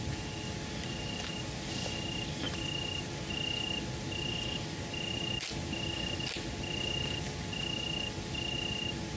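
Crickets chirping faintly at night: an even chirp about twice a second over a fainter, higher continuous trill. About halfway through come two sharp clicks a second apart.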